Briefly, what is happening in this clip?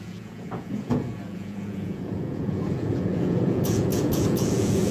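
Steam iron pressing a seam on fabric.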